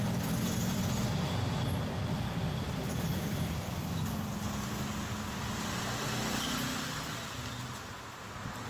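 Electric blender motor running steadily as it blends eggs and oil into mayonnaise, a dense low hum that eases off a little near the end.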